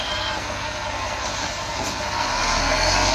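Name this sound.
truck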